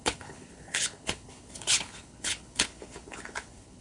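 A deck of oracle cards being shuffled by hand: a faint run of short, irregular flicks and slides as the cards are pushed through one another.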